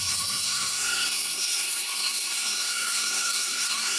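Angle grinder with a disc grinding a carved wooden piece, its motor whine dipping and rising in pitch again and again as the disc bites into the wood and eases off, then holding steadier in the second half.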